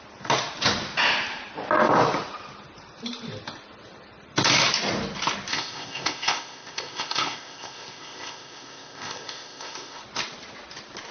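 Clicks, knocks and clatter of metal and plastic parts as a copier fuser unit is worked apart by hand with a screwdriver, and the screwdriver is set down on the table. The knocks come at uneven times, the loudest about two seconds and nearly five seconds in.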